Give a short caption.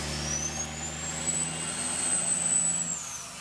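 Kenworth W900L's straight-piped Caterpillar diesel pulling up through the gears, heard from inside the cab. In each gear the engine climbs in revs with a rising turbo whistle.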